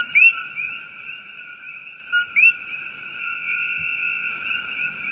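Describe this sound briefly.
Night chorus of Puerto Rican coquí frogs: a steady high-pitched calling background with a few louder two-note "co-kee" calls standing out.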